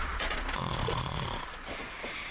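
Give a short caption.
A man snoring in his sleep.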